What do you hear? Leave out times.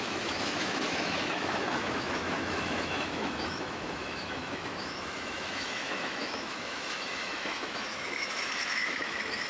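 Canadian Pacific intermodal freight train passing at speed, with double-stacked container cars giving a steady rumble and wheel-on-rail clatter.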